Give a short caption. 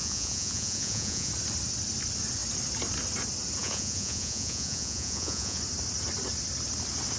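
Steady high-pitched insect chorus.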